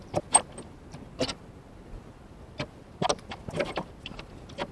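Irregular light metallic clicks and clinks of hand tools and small metal parts being handled, the sharpest just after the start.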